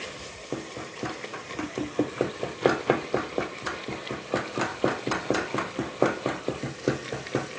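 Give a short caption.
Wooden spoon stirring and scraping a thick tomato-onion masala against a metal pot.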